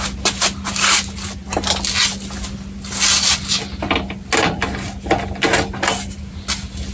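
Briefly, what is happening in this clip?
Irregular handling noises: scattered clicks, taps and short scrapes at no steady rhythm.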